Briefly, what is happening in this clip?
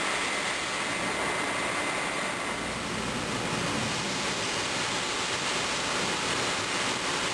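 Höfler 1500 CNC gear grinder running, grinding the teeth of a large gear under a coolant spray: a steady rushing noise with a faint high whine.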